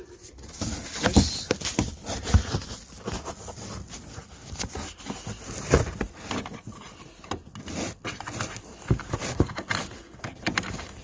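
Hands fitting a small replacement battery into the plastic battery compartment of a BMW telematics unit: irregular plastic clicks, taps and knocks with rustling, a few sharper knocks standing out.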